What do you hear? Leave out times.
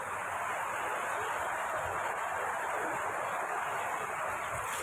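Heavy rain falling in a steady hiss.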